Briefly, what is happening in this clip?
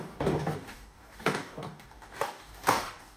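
Cardboard packaging being handled: a folded cardboard insert is pulled out of a box and turned over, with a run of irregular scrapes, rustles and light knocks.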